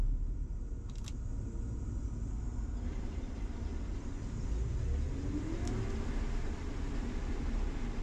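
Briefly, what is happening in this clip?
Combine harvester running through standing corn, heard from inside the cab as a steady engine and threshing hum.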